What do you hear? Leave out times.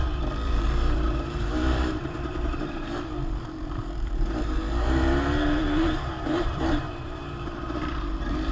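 Dirt bike engine running on a trail ride, its pitch climbing and dropping again and again as the throttle is opened and closed.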